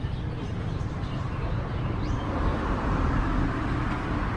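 Street traffic: steady road noise with a low rumble, swelling as a vehicle passes about halfway through.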